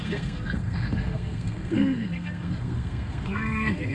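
Indistinct voices talking briefly, near the start, about two seconds in and near the end, over a steady low rumble.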